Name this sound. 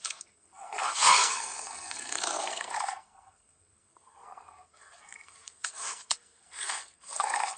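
tiger roar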